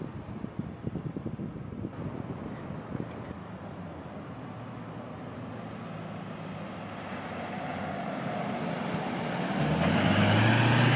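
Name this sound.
ambulance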